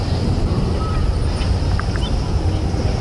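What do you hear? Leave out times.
Pond ambience: a low steady rumble with scattered faint, short calls of waterbirds on the water.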